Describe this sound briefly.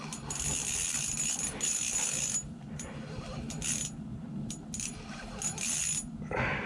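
Ice-fishing reel clicking and rasping in irregular spurts as line is reeled in and drag is given while a big northern pike fights on the line. A low steady hum runs underneath.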